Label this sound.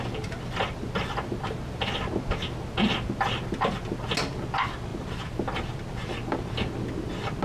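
threaded mount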